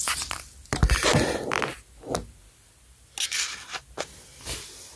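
Handling noise from a phone being picked up and propped in place: irregular rubbing, scraping and knocks close to the microphone, loudest about one and a half seconds in.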